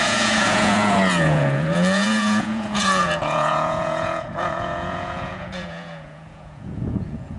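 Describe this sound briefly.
Two rally cars at full throttle passing one after the other.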